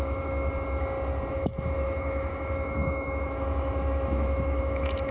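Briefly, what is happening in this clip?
Underwater recording of a research ship's machinery.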